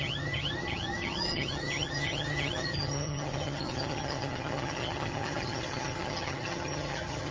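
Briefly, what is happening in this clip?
Bulldozer's diesel engine running steadily under work.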